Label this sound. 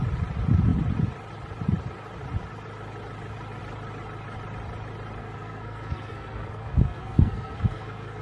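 vehicle engine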